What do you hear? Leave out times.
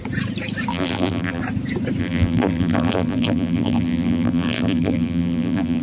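A small engine running steadily with an even low hum.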